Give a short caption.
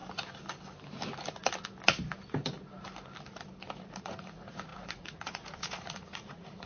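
Small clear plastic kit bag crinkling and crackling in the hands as it is opened and the plastic parts are worked out of it. The crackles are irregular.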